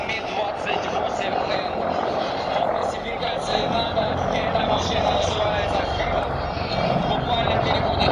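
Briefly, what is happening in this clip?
A formation of four attack helicopters passing overhead, their rotors and engines making a steady noise.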